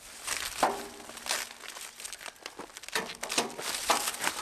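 Clear plastic stretch wrap crinkling and rustling in irregular crackles as it is pulled and bunched by hand off the saw's metal frame.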